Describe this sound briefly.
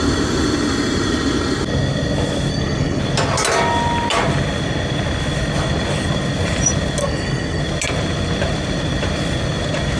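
Cooking utensil stirring and knocking against a small metal saucepan on a portable camp stove, giving several sharp ringing clinks.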